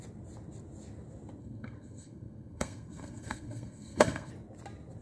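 Badminton rackets hitting a shuttlecock: two sharp hits about a second and a half apart, the second louder, over soft scuffing footsteps on the court.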